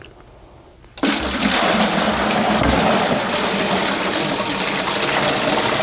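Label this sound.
draining water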